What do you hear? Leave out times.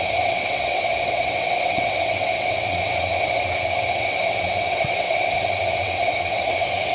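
Steady, even hiss with a low hum, the unchanging noise of a small action camera's microphone.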